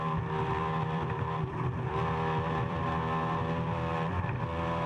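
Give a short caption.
Offshore racing powerboat's engine running hard at racing speed, heard from on board: a loud, steady engine note whose pitch wavers slightly as the boat runs over the chop.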